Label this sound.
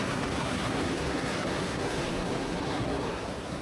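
surf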